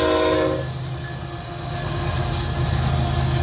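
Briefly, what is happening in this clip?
BNSF diesel freight locomotives run alongside in a steady low rumble, heard from inside a car pacing them.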